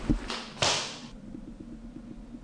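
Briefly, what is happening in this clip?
A soft thump.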